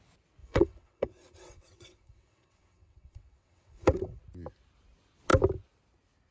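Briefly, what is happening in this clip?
A cleaver chopping bone-in pieces of cow's head on a wooden chopping block: about a dozen single sharp strokes at uneven intervals.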